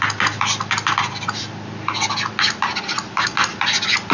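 Stylus tip tapping and scratching on a tablet screen while handwriting equations: a quick, irregular run of sharp ticks with a brief pause near the middle.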